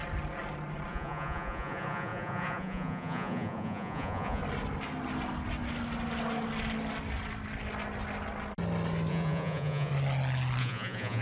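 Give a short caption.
P-51 Mustang's Packard Merlin V-12 engine running as the fighter flies past overhead.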